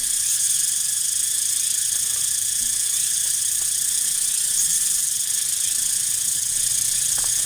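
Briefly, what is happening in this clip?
Steady high-pitched drone of an insect chorus, with a few faint clicks of dry sticks being laid on charcoal.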